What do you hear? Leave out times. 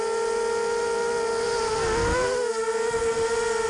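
Whine of a ZMR250 quadcopter's four Emax MT1806 brushless motors spinning Gemfan 5030 propellers, picked up by the onboard camera.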